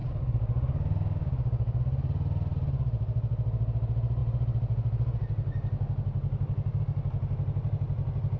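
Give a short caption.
Yamaha MT-03's 321 cc parallel-twin engine idling.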